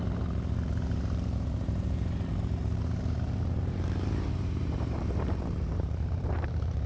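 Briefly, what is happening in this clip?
Harley-Davidson Limited's V-twin engine running at low speed, its pitch rising and falling with the throttle, picked up by a camera mounted on the bike's luggage rack.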